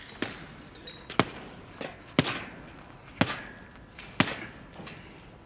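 Boxing-glove punches landing with sharp thuds about once a second, five loud hits with a few lighter ones between, echoing in a large gym hall.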